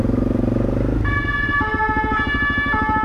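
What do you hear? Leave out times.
Honda CRF250M single-cylinder supermoto engine running at low speed in traffic.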